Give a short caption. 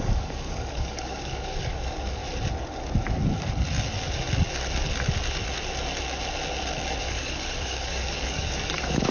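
A small electric Lego train motor whirring steadily as the locomotive plows through deep snow, with irregular crunching and scraping of snow against its front.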